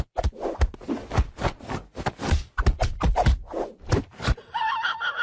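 A hand rapidly patting a cat's furry belly: quick soft thumps, about four or five a second. The patting stops near the end and a brief pitched sound follows.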